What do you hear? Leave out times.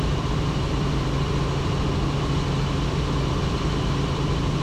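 Helicopter in flight: a loud, steady drone of engine and rotors with a constant hum that holds one pitch.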